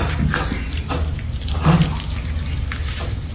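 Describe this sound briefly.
A fork cutting into a taco on a ceramic plate.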